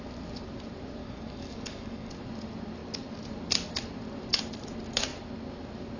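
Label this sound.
clicks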